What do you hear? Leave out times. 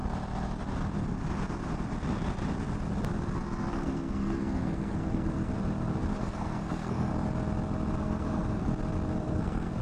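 Motorcycle engine running at a steady cruising pace under a constant rush of low noise.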